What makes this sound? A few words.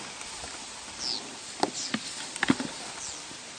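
buffalo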